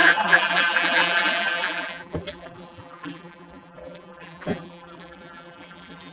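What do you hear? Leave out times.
Countertop blender running at full speed, blending frozen banana, yam, nuts and milk into a smoothie.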